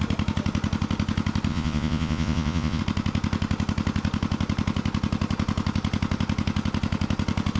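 Engine running steadily with a rapid, even, deep beat of about eight pulses a second.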